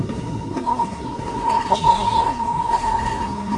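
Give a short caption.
Narrow-gauge electric train running, heard from a carriage window: a steady rumble of the wheels on the track, with a high, steady whine that swells and fades.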